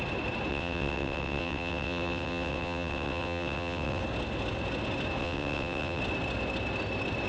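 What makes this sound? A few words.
diesel train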